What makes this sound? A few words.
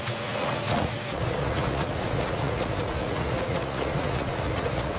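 machinery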